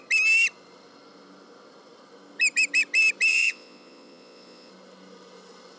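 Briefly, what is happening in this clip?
Osprey alarm calling: five runs of rapid, high whistled chirps.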